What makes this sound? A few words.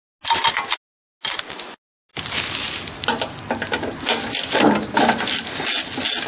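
ratchet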